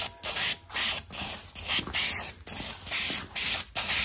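Aerosol spray-paint can hissing in short, quick bursts, two or three a second, as paint is sprayed onto a washing machine's inner tub.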